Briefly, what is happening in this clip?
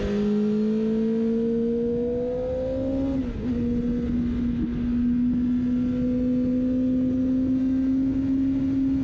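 Kawasaki ZX-7R's 750cc inline-four engine running hard at high revs on track, heard from on the bike over a steady rush of wind.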